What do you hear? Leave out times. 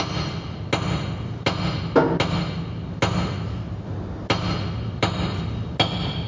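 Hammer blows on steel at a dump truck's rear wheel hub.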